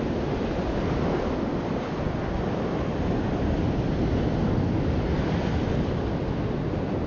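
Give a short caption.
Heavy sea surf breaking and washing over shore rocks in a steady, unbroken rush.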